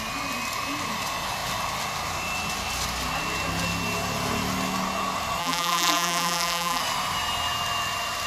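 Hot air gun's blower running steadily, a whirring rush with a thin motor whine that rises briefly about five and a half seconds in and settles back. It stops abruptly near the end.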